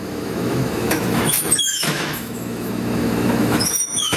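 Reversible wooden walkover seat backs in a replica Birney streetcar being flipped over, each landing with a squeaky clunk, twice about two seconds apart, over a steady low hum.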